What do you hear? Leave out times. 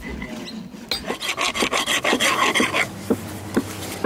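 A hand-held stone scraping along a piece of wood being carved, shaving it smooth.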